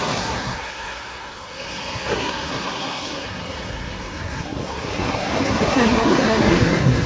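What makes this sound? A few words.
waves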